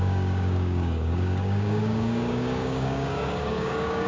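1969 Triumph Spitfire's four-cylinder engine running under load, heard from inside the small open cabin. Its pitch dips briefly about a second in, then climbs steadily as the car accelerates.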